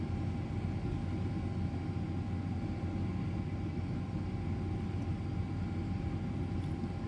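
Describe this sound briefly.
Cabin noise inside a Boeing 747-400 taxiing on the ground: a steady low rumble from the engines and airflow, with a constant whine.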